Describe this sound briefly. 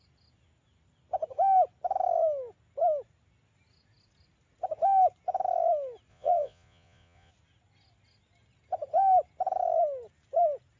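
Spotted dove cooing.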